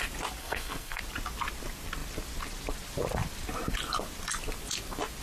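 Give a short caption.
Close-miked chewing of a mouthful of raw salmon sashimi: soft wet mouth smacks and many small clicks.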